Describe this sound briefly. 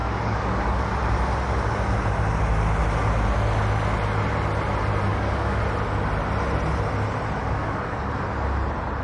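City street traffic ambience.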